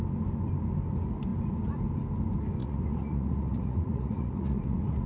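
Cabin noise of a Boeing 737-800 taxiing after landing: a steady low rumble from its CFM56 engines at idle and the wheels rolling on the taxiway, with a steady high tone over it.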